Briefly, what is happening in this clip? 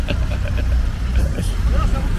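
Steady low rumble of a car driving along, engine and road noise.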